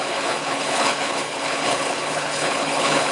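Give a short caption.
CNC milling machine running steadily while thread-milling a small four-start worm gear: a continuous machine whine over a whirring hiss.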